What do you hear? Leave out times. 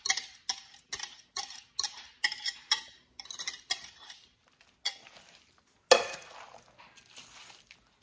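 A white serving spoon stirring chopped fruit coated in whipped cream in a cut-glass bowl: uneven clinks and scrapes of the spoon against the glass, coming in clusters of strokes with short pauses.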